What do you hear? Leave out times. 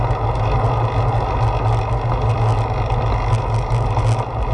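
Steady wind rush and road rumble picked up by a handlebar-mounted GoPro Hero 4 on a moving bicycle, with scattered short knocks as the bike goes over bumps in the path.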